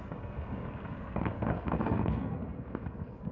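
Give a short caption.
Aerial fireworks shells bursting in quick succession: sharp bangs over a continuous low rumble.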